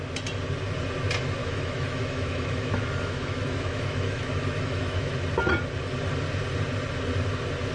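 Steady rushing hum from a stovetop where a pot of water is at a rolling boil, with a few light clicks and, about five and a half seconds in, one louder clink as the enamelled cast-iron lid of a braiser is handled.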